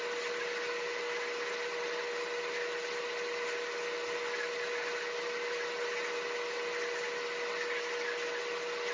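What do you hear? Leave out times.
Steady hum of a running electric motor, with one constant pitched tone that holds throughout.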